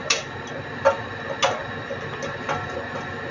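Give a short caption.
A metal bowl knocking lightly against the rim of an aluminium cooking pot as chopped vegetables and chicken are tipped in.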